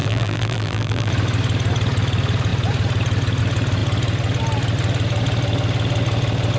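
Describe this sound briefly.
John Deere tractor's diesel engine running steadily at low revs while the tractor creeps along a dirt track, with an even, fine-pulsed chug.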